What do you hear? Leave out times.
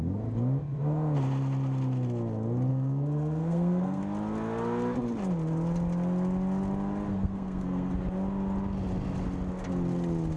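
Car engine heard from inside the cabin, driven hard through an autocross cone course. Its note climbs under acceleration and falls when the driver lifts or shifts.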